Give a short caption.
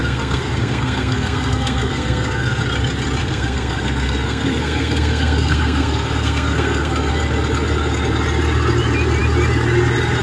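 Engine of a heavily loaded tracked rice-hauling carrier running steadily as it crawls along under a full load of paddy sacks.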